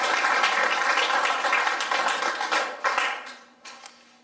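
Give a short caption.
Audience applauding.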